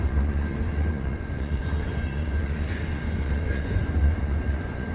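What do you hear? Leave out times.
Long freight train of container flat wagons and tank wagons rolling past at steady speed: a continuous rolling rumble with a thin steady high whine running through it and a few short clanks.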